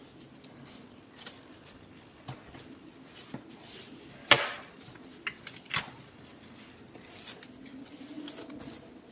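Sticky clicks and small wet pops of clear slime being pressed and poked with fingers, scattered and irregular, with one sharper pop about halfway through.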